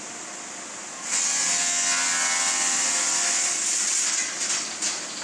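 Power saw cutting through a block of wood held at an angle in a jig: the cut starts about a second in, loud over the saw's steady running noise, then turns uneven and scraping, with a sharp burst near the end.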